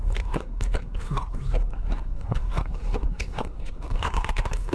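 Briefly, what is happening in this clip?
Hard frozen crushed ice being bitten and chewed close to the microphone.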